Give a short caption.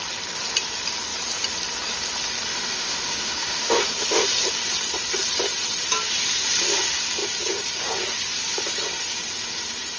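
Garlic-ginger paste sizzling in hot oil with fried onions in a steel pot.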